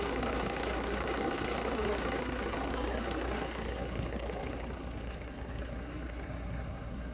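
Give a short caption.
A Citroën C4 Cactus engine running steadily.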